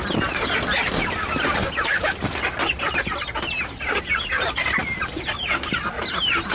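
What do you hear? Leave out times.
A flock of young chickens calling over and over with short clucks and peeps, while the bottomless wooden chicken tractor is dragged over gravel, crunching and knocking on the stones.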